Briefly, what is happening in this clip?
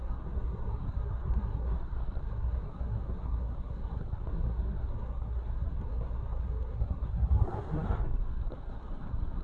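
Steady drone of a vehicle driving on a wet highway in rain, heard from inside the cab: engine and tyre noise on the wet road.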